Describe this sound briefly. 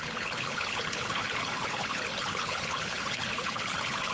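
Running water trickling steadily, unbroken throughout.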